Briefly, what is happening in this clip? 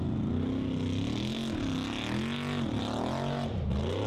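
Formula Offroad hill-climb buggy's V8 engine at high revs, surging up and down over and over as the paddle tyres spin on loose gravel.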